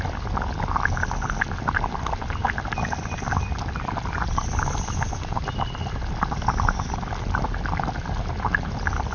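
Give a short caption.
Fish curry simmering in a pot over a wood fire.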